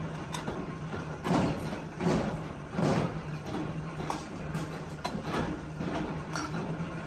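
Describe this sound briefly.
Dish-shaped scrap steel pieces clanking against each other as they are stacked by hand and dropped into a bin, in sharp irregular knocks, over the steady hum of running workshop machinery.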